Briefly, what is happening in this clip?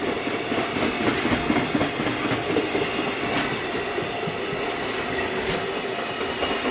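Freight train of container flatcars rolling past: steady wheel-on-rail rumble with irregular sharp clicks as the wheels cross rail joints.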